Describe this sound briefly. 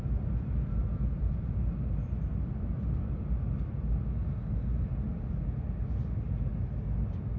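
Tohoku Shinkansen bullet train running, heard on board as a steady low rumble.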